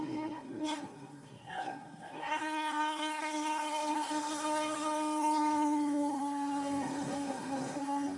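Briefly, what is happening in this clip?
Indian Railways WAG-7 electric locomotive sounding its horn in two long blasts as it approaches at high speed.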